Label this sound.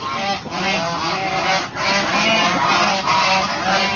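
bird flock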